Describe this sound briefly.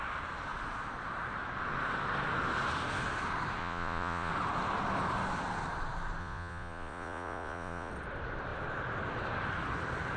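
Boeing 747-400 freighter's four jet engines on a landing approach: steady loud jet noise with a high whine running through it.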